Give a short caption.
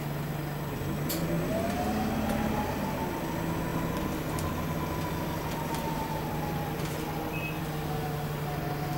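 Interior sound of an Alexander Dennis Enviro400 hybrid double-decker bus.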